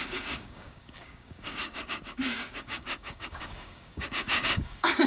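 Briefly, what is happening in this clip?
Dogs sniffing and panting in quick bursts of short puffs.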